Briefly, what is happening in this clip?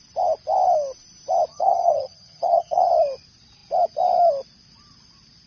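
Male spotted dove cooing: short, repeated coos in runs of several notes.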